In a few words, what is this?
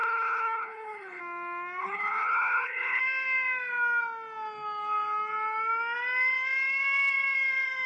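cat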